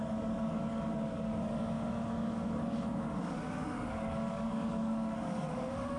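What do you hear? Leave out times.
FPV quadcopter's brushless motors and propellers whining, heard loud from the onboard camera over a low wind rumble, the pitch stepping up and down with the throttle.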